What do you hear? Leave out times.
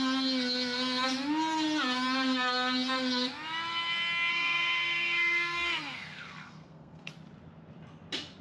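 Cordless Dremel rotary tool cutting the edge of a Jeep JL's plastic fender, its high whine dipping in pitch each time it bites into the plastic.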